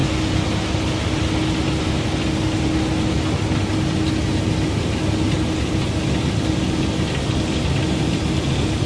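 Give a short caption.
Barge unloading machinery running steadily: a low engine drone under a continuous hiss of river gravel pouring down through the hold's unloading slot.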